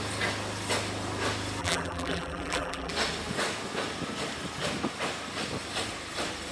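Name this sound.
steam locomotive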